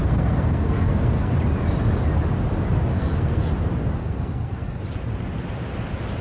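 Steady, low, wind-like rumbling noise that eases a little about four and a half seconds in, with a few faint, short, high chirps over it.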